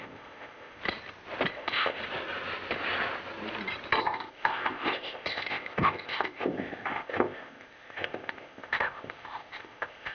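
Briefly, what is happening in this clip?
Scuffling with many short knocks and thumps as a man struggles with someone in a gorilla suit, heard on an old, dull-sounding film soundtrack.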